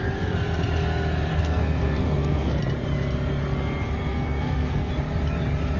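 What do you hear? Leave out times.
Motor vehicle engine running steadily under way on a rough dirt track, heard from on board.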